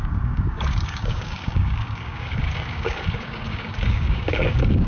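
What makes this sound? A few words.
pouring liquid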